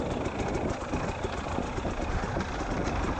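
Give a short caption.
KTM enduro motorcycle engine under way off-road, its revs rising and falling again and again with the throttle.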